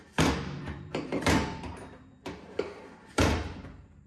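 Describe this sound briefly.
Irregular knocks and clunks of hands and a tool working inside an empty metal fuel tank through the opening in its top.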